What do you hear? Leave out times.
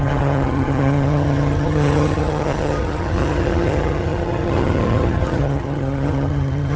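Porsche 911 GT3 RS's naturally aspirated flat-six at full throttle, heard from inside the cabin.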